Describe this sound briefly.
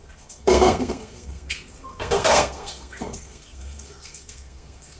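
Metal ladle clanking and scraping against a stainless steel cooking pot and plastic bowls as soup is dished out.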